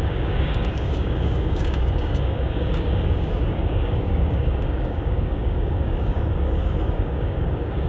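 Steady low rumble of a taxi driving on a wet road, heard from inside the cabin: engine and tyre noise.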